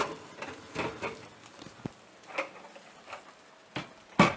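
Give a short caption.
A metal roasting pan being pulled from the oven on its wire rack, lifted out and set down on a tile trivet: a series of irregular clatters and knocks.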